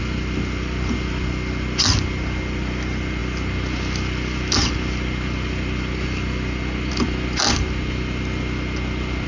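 A steady low motor hum with four sharp knocks, the last and loudest near the end.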